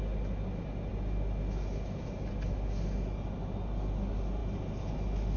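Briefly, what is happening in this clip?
Steady low rumble inside the passenger cabin of an E3-series Shinkansen carriage, rising and falling gently in loudness.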